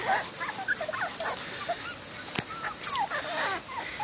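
A litter of four-week-old American pit bull terrier puppies whimpering and squeaking: many short, high cries overlapping one another.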